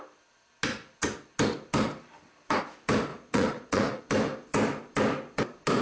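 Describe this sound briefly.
Claw hammer driving nails through a western red cedar birdhouse's back into its roof. A few spaced taps come first to start the nails.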